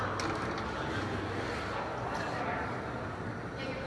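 Indoor public-space ambience: indistinct background voices over a steady low hum.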